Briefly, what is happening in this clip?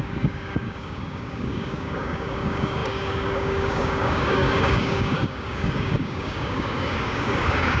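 Jet airliner engines running at low taxi power.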